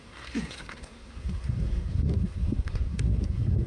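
Dry, brittle shed London plane bark and dead leaves rustling and crackling as pieces are picked up off the ground, with a couple of sharp crackles near the end. Low rumbling handling noise on the phone's microphone runs under it from the middle on.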